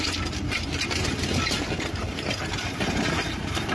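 Landini tractor's diesel engine running steadily under load as it pulls a disc plough through dry, hard ground, with scattered scraping and clatter from the discs and soil.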